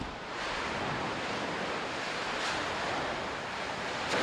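Loud steady rushing roar from the billowing steam cloud of Mount Etna's eruption, mixed with wind buffeting the microphone. It surges briefly at the start and again near the end.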